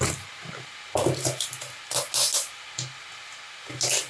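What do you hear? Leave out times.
Clear plastic wrap crinkling and a cardboard box being torn open by hand, in a string of short rustles and rips with quiet gaps between them.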